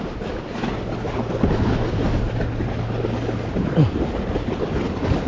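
Wind buffeting the microphone over the steady low hum of a boat engine on the water. A short knock comes about four seconds in.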